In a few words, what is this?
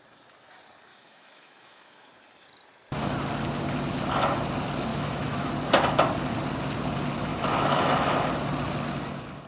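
boat engine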